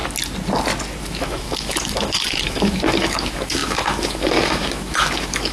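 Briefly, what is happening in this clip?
Close-miked eating sounds of two people eating amala (brown fufu) with ogbono soup and assorted meat by hand: irregular wet chewing clicks and smacks, with a couple of sharper, louder snaps in the latter half.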